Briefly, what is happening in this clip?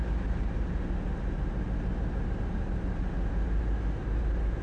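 Tugboat's diesel engines running steadily under way, heard inside the wheelhouse as a deep constant drone.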